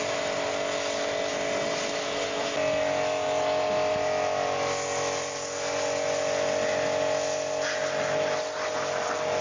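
Portable electric high-pressure car washer running under load, its pump motor whining steadily under the hiss of the water jet striking the car's paint and glass. About two and a half seconds in, the whine steps up slightly in pitch.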